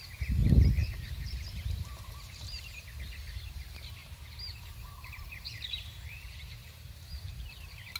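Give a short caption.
Many small birds chirping and twittering without pause.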